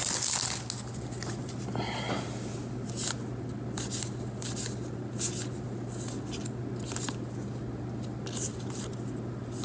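Trading card pack wrapper torn open with loud crinkling for about a second, then soft flicks of cards being thumbed through one at a time, about once a second.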